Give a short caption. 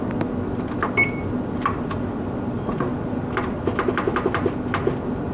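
Electric range's touch control panel being keyed: fingertip taps on the keys.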